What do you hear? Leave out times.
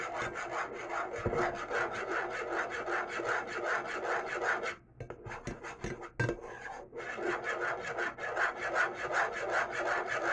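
A spoon stirring and scraping a thickening cornstarch and powdered-milk paste in a cooking pot, in fast, even strokes.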